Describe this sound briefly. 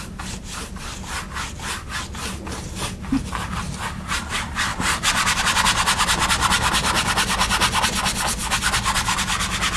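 A two-inch paintbrush scrubbing quickly back and forth on canvas, blending wet oil paint.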